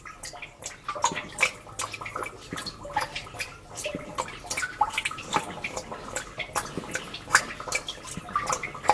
Utena, Lithuania, rain sewer well
rhytmic water dripping in rain drenage well. recorded with Instamic microphone